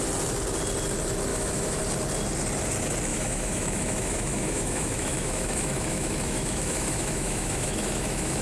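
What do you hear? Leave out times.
D80 combine harvester running steadily under load while harvesting soybeans, heard from inside the cab: a loud, even drone of engine and threshing machinery.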